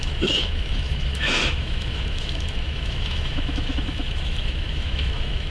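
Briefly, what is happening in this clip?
Water from a hand sprayer hissing and pattering onto the bark-and-leaf substrate of a turtle enclosure.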